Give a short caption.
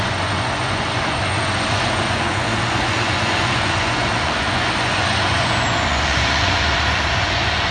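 Boeing 757 jet engines at taxi power: a steady rushing jet noise with a low hum underneath.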